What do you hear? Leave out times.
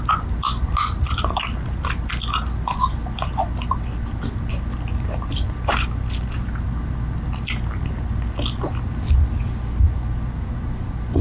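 Bubble gum being chewed close to the microphone.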